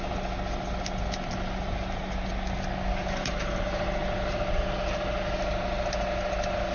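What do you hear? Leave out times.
Barber's scissors snipping hair, in irregular runs of quick small clicks with two sharper snips, over a steady electrical hum.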